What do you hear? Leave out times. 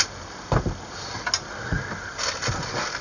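Perch being gutted and cleaned by hand with a knife.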